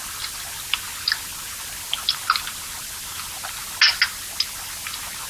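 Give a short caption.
A man eating beans ravenously: a spoon clicks and scrapes in a metal pan, and wet chewing and smacking sounds come between.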